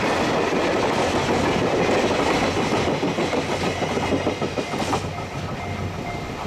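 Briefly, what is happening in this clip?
Electric-hauled container freight train passing close by, the wagons' wheels clicking in a steady rhythm over the rail joints.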